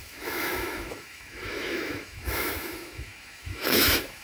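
A hiker breathing heavily from a steep uphill climb, breaths coming about once a second, with one sharp, much louder rush of air near the end.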